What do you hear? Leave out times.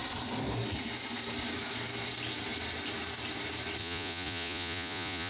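Tap running steadily into a bathroom sink.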